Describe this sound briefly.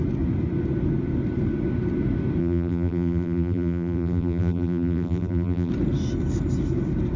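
Steady low rumble of airliner cabin noise in flight, with a faint steady whine above it.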